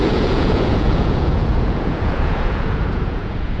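Steady wash of sea surf on a shingle beach, with a low wind rumble on the microphone.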